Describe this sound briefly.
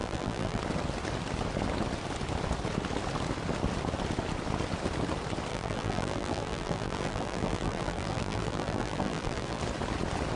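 Steady rain falling on a tent, a dense, even hiss of drops with no letup.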